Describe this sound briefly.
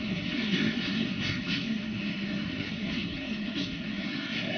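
Freight train wagons rolling through a station.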